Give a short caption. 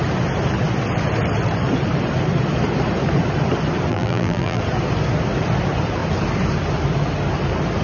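Steady rushing of turbulent water churning against a concrete channel wall, an even noise with no separate splashes standing out.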